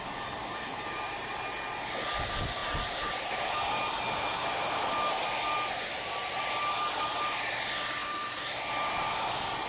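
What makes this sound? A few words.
hot-air blower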